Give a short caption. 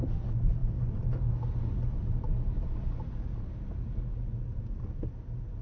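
Low, steady rumble of a car driving on city streets, heard from inside the cabin.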